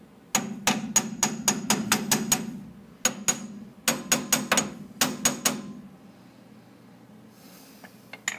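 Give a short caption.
Hammer striking steel on a Dana 44 front axle's steering knuckle: sharp, ringing metal-on-metal blows in three runs, a short run of about four.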